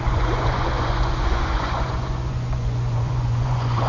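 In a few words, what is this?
aircraft engine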